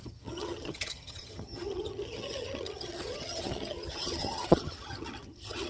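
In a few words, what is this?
RC car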